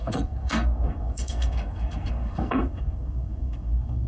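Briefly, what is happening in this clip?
Sharp snips and clicks of end cutters trimming the overhanging edge banding at the corner of a panel.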